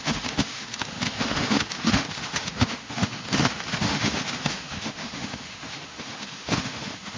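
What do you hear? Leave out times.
Water of a small waterfall splashing down a rock face into a pool: an uneven hiss with many sharp, irregular crackles and a low rumble underneath.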